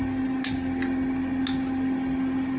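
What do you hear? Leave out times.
A steady low appliance hum runs throughout, with a few sharp clicks and knocks as a glass measuring cup and a spoon touch a nonstick frying pan while pancake batter is poured and spread.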